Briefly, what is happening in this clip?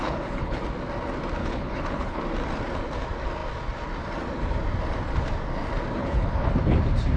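Steady rushing road and wind noise from a bicycle ride.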